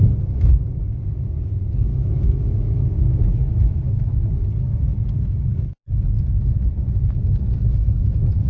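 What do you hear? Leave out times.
Car cabin noise while driving slowly on a rough dirt road: a steady low rumble of engine and tyres, with a few faint knocks.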